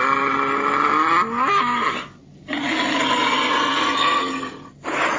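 Recorded bull bellowing, played through a device speaker: two long lowing calls of about two and a half seconds each, then a short breathy blast near the end.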